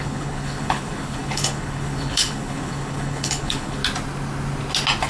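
Scattered sharp clicks of a computer keyboard and mouse, irregularly spaced, the loudest about two and a half seconds in, over a faint low steady hum.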